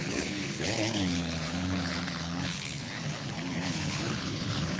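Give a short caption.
Several motocross bike engines revving up and down as the riders work the track. Their pitch keeps rising and falling.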